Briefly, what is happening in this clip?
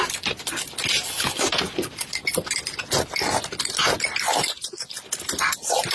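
Close-up eating sounds from two people: slurping corn soup off spoons, with chewing and lip smacking, a dense run of wet mouth clicks.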